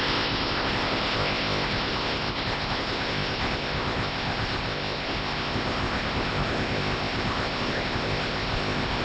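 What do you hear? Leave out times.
Loud, steady static hiss like white noise, drowning out everything else on the soundtrack.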